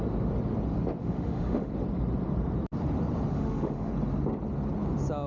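Heavy road traffic passing close by: a dense, steady rumble of vehicle engines and tyre noise. The sound cuts out completely for a split second about halfway through.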